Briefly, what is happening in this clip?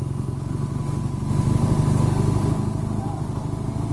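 BMW R nineT's air/oil-cooled boxer twin engine running at low speed. Its note rises and falls several times as the throttle opens and closes.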